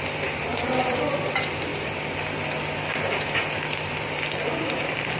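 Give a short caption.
Spice- and cornflour-coated okra frying in hot oil in a kadai just after it has been dropped in: a steady quiet sizzle with scattered small pops and crackles.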